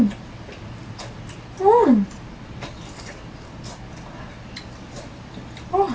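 A cat meowing twice, about two seconds apart; each meow is short and falls in pitch. Faint clicks run underneath.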